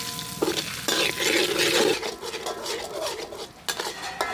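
A metal spatula stirring and scraping chopped garlic around a steel wok, with sharp clinks against the metal, while the garlic sizzles in soybean oil. The stirring is loudest from about one to two seconds in.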